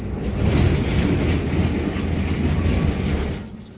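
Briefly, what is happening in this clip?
Metal sliding front gate rolled open along its track.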